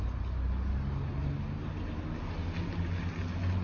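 Steady low engine rumble of a running motor vehicle, its pitch shifting slightly.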